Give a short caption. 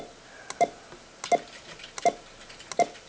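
Computer mouse button clicking.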